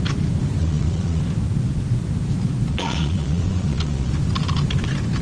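A single short cough about two and a half seconds in, over faint room hum, with a few light clicks before and after it.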